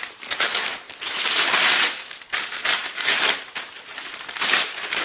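Plastic packaging crinkling and rustling as it is pulled open and crumpled by hand, in irregular bursts, loudest about two seconds in and again near the end.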